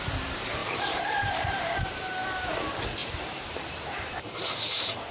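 A rooster crowing once, a long call starting about a second in. A brief rustling noise follows near the end.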